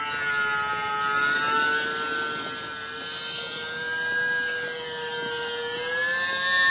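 RC Icon A5 model seaplane's motor and propeller whining steadily in flight, drifting slightly in pitch, then rising in pitch and growing louder about three-quarters of the way through as the plane comes closer or the throttle opens.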